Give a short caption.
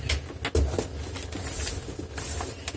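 Acer TravelMate 4230 laptop being handled: shut and turned over, giving a few light plastic knocks and a brief rustle.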